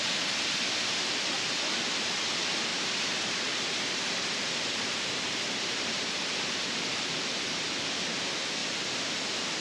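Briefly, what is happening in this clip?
An 82-foot waterfall pouring into a plunge pool: a steady, even rush of falling water.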